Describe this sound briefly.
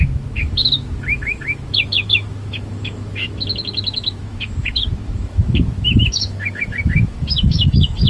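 Small birds chirping.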